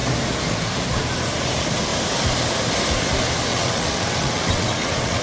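Steady rushing noise of wind and sea water, even throughout, with no distinct calls or knocks.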